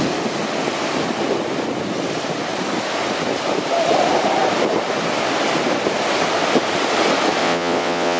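Ocean surf washing onto the beach, heard as steady noise, with wind blowing across the microphone.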